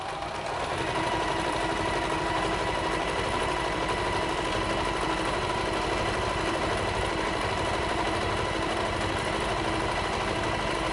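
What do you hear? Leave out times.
Singer Tradition 2282 sewing machine stitching.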